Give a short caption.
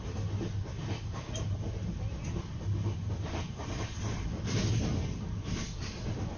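Shatabdi Express passenger coach running at speed, heard from inside: a loud, steady low rumble of wheels on rail with scattered sharp clicks and knocks from rail joints and points.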